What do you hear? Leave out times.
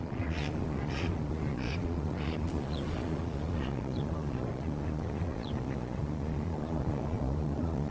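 Ducks quacking at a pond.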